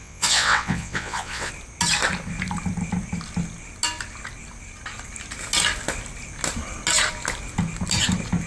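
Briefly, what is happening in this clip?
Softshell turtle meat cooking in curry broth in a metal wok over a wood fire.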